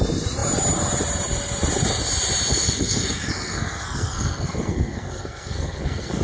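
Radio-controlled model airplane's motor and propeller running at takeoff power: a high whine that steps up in pitch about half a second in, then slowly drops and fades as the plane climbs away. Wind buffets the microphone underneath.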